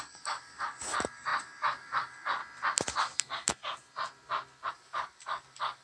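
Simulated steam-locomotive chuffs from an HO-scale Rivarossi 4-4-0 model's sound system, a steady beat of about three chuffs a second. A few sharp clicks come through, about a second in and twice near the middle.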